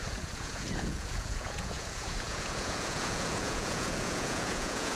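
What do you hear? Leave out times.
Small waves washing onto a sandy shore.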